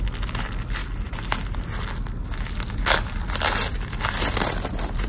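Paper being torn and crumpled as a small gift box is unwrapped: a run of crinkling rustles that get louder in the second half.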